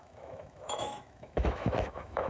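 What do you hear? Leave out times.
A person eating close to the microphone.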